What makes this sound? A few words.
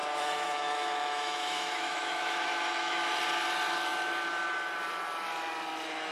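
go-kart engine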